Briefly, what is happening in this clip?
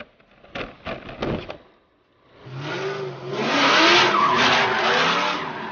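Ford Mustang drift car revving hard while sliding, its engine pitch climbing and falling over loud tyre noise.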